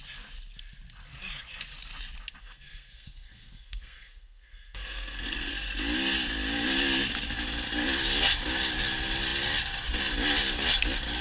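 Dirt bike: a low rumble with scrapes and clatter, then about halfway through the engine sound jumps up suddenly and runs loud, its revs rising and falling as the bike is ridden.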